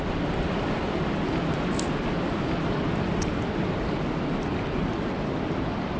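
Steady wind and rain: an even, low rushing noise with a few faint ticks.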